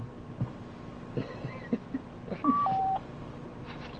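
Cell phone keypad tones as a number is dialed: one short beep at the very start, then about two and a half seconds in two beeps back to back, a higher one followed by a lower one.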